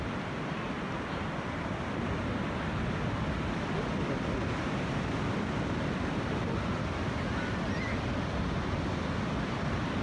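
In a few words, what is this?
ocean waves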